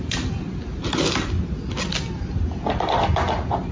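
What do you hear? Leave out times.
Dry kibble poured into stainless steel pet bowls, rattling and clinking against the metal in several separate bursts.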